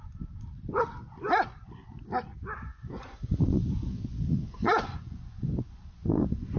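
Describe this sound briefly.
Dog barking repeatedly.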